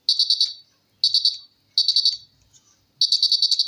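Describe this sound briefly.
Piezo buzzer on a home-made infrared remote-control switch circuit beeping each time a remote button is pressed. It gives six short, high-pitched bursts, each one a rapid stutter that follows the remote's coded infrared pulses.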